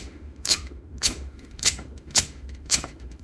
Sound effects > Objects / House appliances
Trying to light with a lighter. Recorded at Johnston Willis Hospital.
Phone-recording, foley, light, lighter